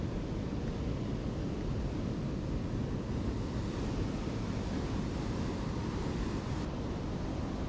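Heavy surf breaking and washing in over a boulder shoreline: a steady, loud rush of white water, with wind on the microphone. A single sharp click near the end.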